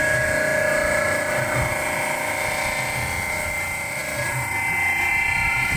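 Metal pot spinning on a belt-driven electric lathe with a hand-held cutting tool pressed against it: a steady, high-pitched ringing whine with several held tones over a hiss.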